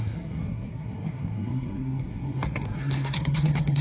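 Quick run of small sharp clicks and taps, starting a little past halfway: a precision screwdriver and tiny screws being worked into a laptop's hinge brackets. A low steady hum lies underneath.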